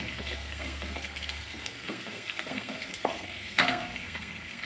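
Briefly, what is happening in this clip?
Shallots and dried red chillies sizzling in hot oil in a non-stick kadai, stirred with a wooden spatula that scrapes through them.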